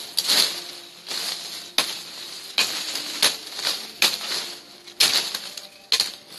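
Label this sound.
handling noise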